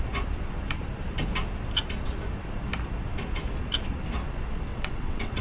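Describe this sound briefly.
Homemade Hipps clock movement ticking: a wire pawl swung by the pendulum pushes a toothed ratchet wheel round a tooth at a time.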